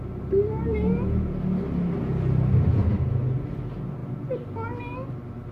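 A domestic cat meowing in short, rising calls: a couple about half a second to a second in, and more from about four and a half seconds to the end.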